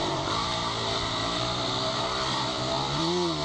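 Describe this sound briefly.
Dirt bike engine heard close-up while riding a trail.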